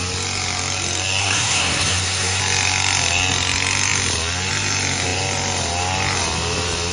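A small engine running steadily, its pitch wavering up and down, over a constant low hum.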